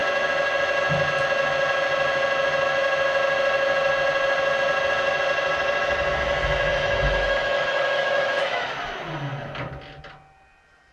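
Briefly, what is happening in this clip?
Metal lathe running steadily with a whine of several fixed tones.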